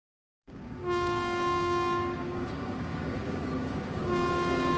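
Diesel locomotive's multi-tone horn sounding two long blasts a few seconds apart, over the steady rumble of the approaching train. The sound cuts in suddenly under a second in.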